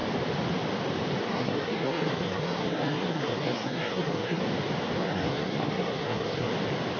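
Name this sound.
river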